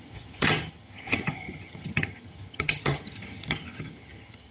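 Small LaQ plastic construction pieces being handled and clicked together, about six sharp clicks and taps spread over a few seconds, the loudest under a second in.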